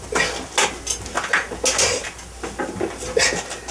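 A man breathing hard in short, irregular gasps and pants, a few of them sharp and loud.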